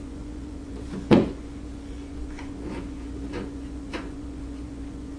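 A baby knocking against a cardboard box: one sharp thump a little over a second in, then four lighter taps, over a steady low hum.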